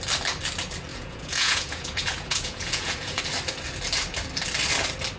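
A 2021 Panini Prizm football card pack's foil wrapper being torn open and crinkled by hand. It makes a run of crackling rustles, loudest about one and a half seconds in.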